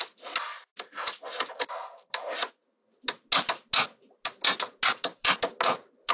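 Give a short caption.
Small neodymium magnetic balls clicking as they snap onto one another, in quick irregular runs of sharp clicks. Softer rattling of balls shifting against each other fills the gaps between the runs.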